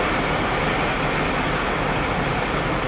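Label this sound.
traffic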